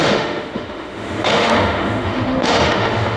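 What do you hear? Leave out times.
New Year's fireworks going off.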